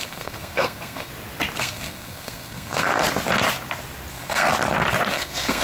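Pages of a sticker album being turned by hand: two soft paper swishes, the first about three seconds in and the second about a second and a half later.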